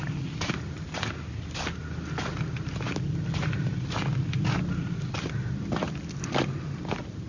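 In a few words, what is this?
footsteps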